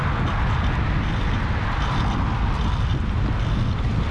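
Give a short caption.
Wind buffeting a GoPro microphone on a moving bicycle, over a steady rumble of tyres on the road surface.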